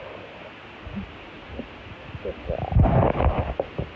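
A horse's muzzle nuzzling and bumping a phone's microphone: faint at first, then about three seconds in a burst of loud thumps and rubbing against the mic with one sharp click.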